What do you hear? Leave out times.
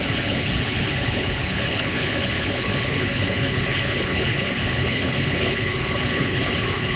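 Pneumatic chopper gun spraying resin and chopped glass strand onto a fibreglass tank, with a steady hiss of air and spray and a few constant machine tones.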